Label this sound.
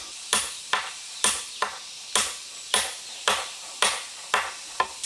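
hammering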